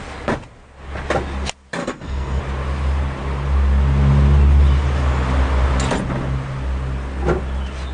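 A motor vehicle engine runs nearby as a steady low hum that swells in the middle and then eases. Over it come a few sharp clicks and taps from hand tools and small parts being handled.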